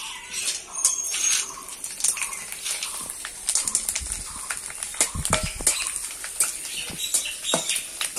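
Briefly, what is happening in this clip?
Sun-dried potato chips sizzling steadily in hot oil in a metal kadai, with a metal spatula repeatedly clicking and scraping against the pan as they are turned.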